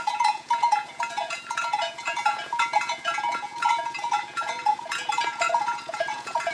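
Bells on a herd of cattle clanking unevenly as the herd walks past, a few fixed ringing pitches repeating, over the low steady running of a small motorcycle engine.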